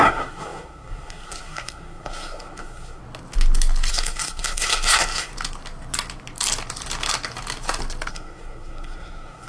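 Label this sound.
foil wrapper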